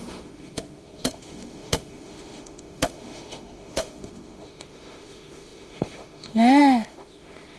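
Hand hoe blade striking and chopping into soil while digging up cassava roots: about six sharp, separate knocks at uneven intervals. A short call with a rise and fall in pitch sounds near the end, louder than the knocks.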